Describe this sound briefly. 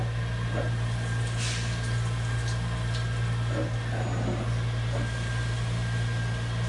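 Walter Woodtronic CNC5 saw blade grinding machine running.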